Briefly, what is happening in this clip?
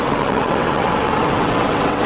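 Case 580K backhoe's four-cylinder diesel engine idling steadily; its note shifts slightly up and down a few times.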